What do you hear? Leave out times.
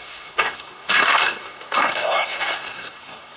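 A handful of sharp knocks and metallic clanks.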